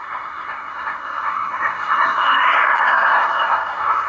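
Large-scale garden model train running on its track and passing close by. The rolling sound builds as it approaches, is loudest about three seconds in as the coaches go by, then eases off. There is one sharp click at the peak.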